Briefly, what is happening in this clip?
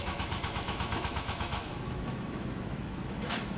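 Mini excavator's diesel engine running steadily while working.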